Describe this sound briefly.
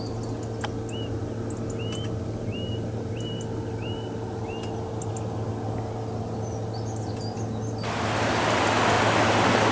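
Small birds calling outdoors with repeated short chirps over a faint steady low hum.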